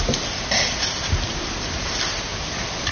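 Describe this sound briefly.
Kitchen knife slicing a peeled cucumber held in the hand, cutting diagonal pieces that drop into a pot of water: irregular soft cuts and small plops.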